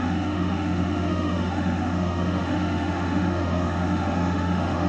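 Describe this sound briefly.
Sonalika DI-50 RX tractor's diesel engine running steadily under load while tilling a flooded, muddy field, growing gradually louder as it comes closer.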